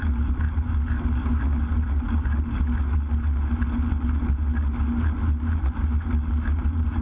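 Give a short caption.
Wind rushing over a road bike's handlebar-mounted action camera at speed, mixed with tyre noise on the tarmac: a loud, steady low roar.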